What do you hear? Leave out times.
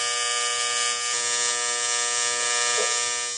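TIG welding arc buzzing steadily while an AN oil-drain fitting is welded onto a Triumph motorcycle's aluminium engine case.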